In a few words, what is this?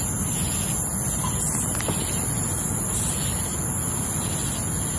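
tree frog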